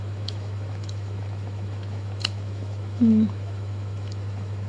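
A few small clicks of a metal spoon and lips while sipping broth from a spoon, with a short hummed 'mm' about three seconds in. A steady low electrical hum runs underneath.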